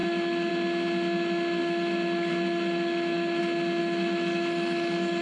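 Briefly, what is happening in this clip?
Steady electric hum from a stationary electric RC buggy: one fixed tone with several fainter higher overtones, unchanging throughout.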